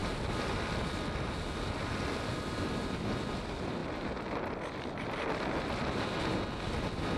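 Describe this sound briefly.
Air rushing over the onboard camera microphone of a model FPV airplane gliding low to land.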